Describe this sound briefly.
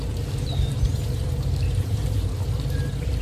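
Water trickling and splashing steadily in a garden pond's water feature, an even continuous rush with no break.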